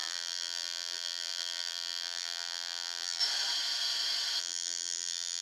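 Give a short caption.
Sound decoder of a Bachmann OO-scale Class 57 diesel model playing through its small onboard speaker.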